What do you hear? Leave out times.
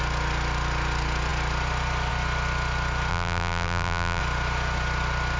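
Small single-cylinder petrol engine of a hydraulic log splitter running steadily at a constant speed, its note changing slightly a few times.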